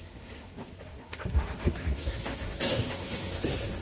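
A dog panting in short breathy bursts, with a few low thumps about halfway through.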